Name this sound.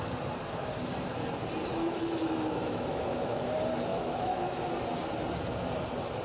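train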